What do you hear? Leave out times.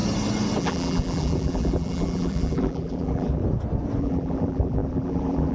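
Front-load garbage truck running, its engine drone stepping up and down in pitch as the hydraulic packer panel cycles to compact trash in the hopper.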